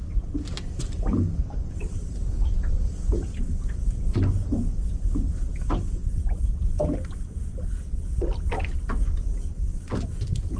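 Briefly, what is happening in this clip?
Water slapping and splashing against the hull of a small boat in irregular knocks, over a steady low rumble of wind on the microphone.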